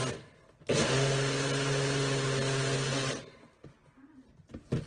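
NutriBullet blender motor blending a fruit shake: it stops briefly, restarts with a click, runs steadily for about two and a half seconds, then cuts off. A few light knocks follow.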